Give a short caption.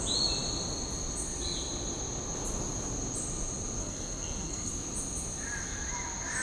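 Tropical forest ambience.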